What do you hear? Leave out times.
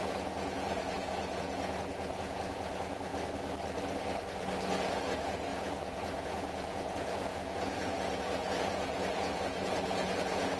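Pontiac 400 V8 stroked to 461 cubic inches, with a Comp Cams hydraulic roller cam and a stock Quadrajet four-barrel carburettor, running steadily on an engine dyno.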